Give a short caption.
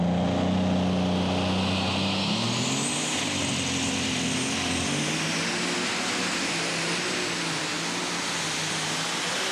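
Turbocharged diesel engines of light super stock pulling tractors running at full power under load.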